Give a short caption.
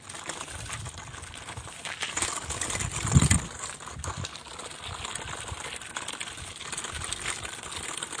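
Scratchy crackling and crunching of grit as a cardboard toy road roller with a soda-can drum moves over dry, gravelly dirt.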